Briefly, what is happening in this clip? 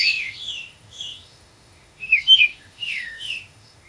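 Birdsong.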